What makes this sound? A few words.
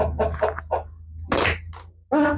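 duck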